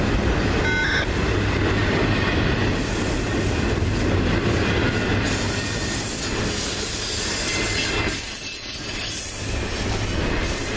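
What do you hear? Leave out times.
Double-stack intermodal freight cars rolling past.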